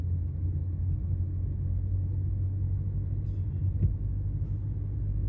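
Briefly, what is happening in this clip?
Steady low rumble of a car driving, heard from inside the moving car.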